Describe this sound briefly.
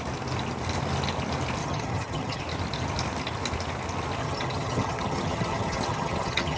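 Steady rain falling.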